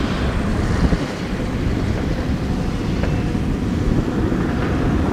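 Diesel engines of excavators and dump trucks working together, a steady low rumble, with wind buffeting the microphone.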